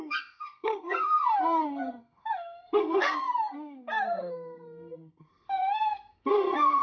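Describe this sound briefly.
Dog howling, its "singing".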